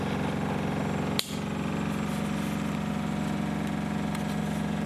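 Samsung WW10N645RBW front-loading washing machine on its high-speed spin: a steady, loud hum that reflects off the walls and floor of the tight alcove it is fitted into. A single sharp click about one and a half seconds in.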